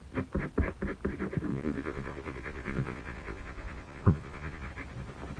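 Graphite pencil scratching on paper in short, quick flicking strokes, about four or five a second, as fur is drawn in; faint, with one slightly sharper tap a little past halfway.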